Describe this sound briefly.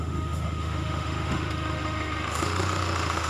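Truck engine running steadily.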